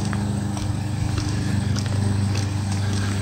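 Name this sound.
footsteps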